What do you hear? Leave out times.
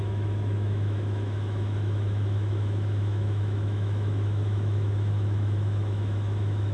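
Cabin sound of a De Havilland Canada Dash 8 Q400 turboprop, heard beside the propeller: a steady, loud low propeller drone over engine and airflow noise. The aircraft is descending on approach with its landing gear extended.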